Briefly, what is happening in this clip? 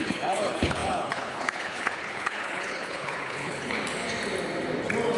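Table tennis balls clicking off bats and tables in rallies: a rapid, irregular patter of sharp ticks from several tables playing at once.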